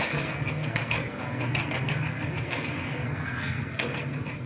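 Quick, light ticks of a steel fork's tines pricking a thin rolled corn-flour dough disc against a stone counter, over a steady low hum.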